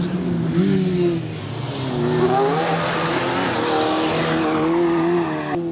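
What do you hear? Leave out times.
Fiat Seicento rally car's small four-cylinder engine worked hard through a tight stage: revs climb, drop at each shift or lift, and climb again several times, with tyre squeal through the turns.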